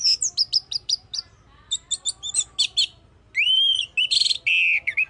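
Orange-headed thrush singing: two quick runs of sharp, high chips and twitters, then a rising whistle about three and a half seconds in, followed by loud drawn-out notes near the end.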